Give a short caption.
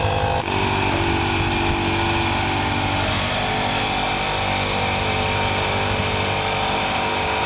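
Portable 12-volt tire inflator.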